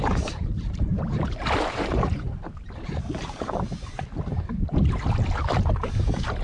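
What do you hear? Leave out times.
Wind buffeting the microphone over a steady low rumble, with water slapping against a jet ski's hull in irregular surges.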